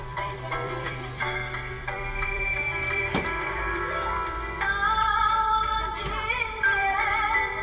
牡丹鄉199縣道, Pingtung County - At the intersection
At the intersection, Vendor carts selling ingredients, Traffic sound
Pingtung County, Mudan Township, 199縣道199號, 2 April 2018